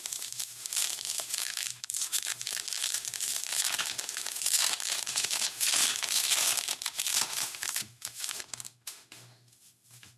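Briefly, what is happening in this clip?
Foil wrapper of a 2021 Illusions football card pack being torn open and crinkled by hand.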